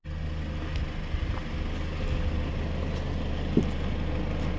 Sound effects > Other mechanisms, engines, machines
clip auto (16)
Auto, Avensis, Toyota